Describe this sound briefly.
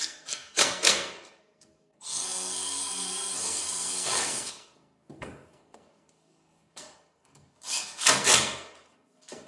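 Cordless drill and driver pre-drilling and screwing down through the top panel of a melamine wardrobe drawer unit.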